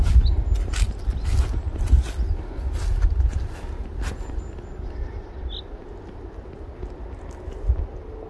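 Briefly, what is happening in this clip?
Footsteps on dry grass and soil.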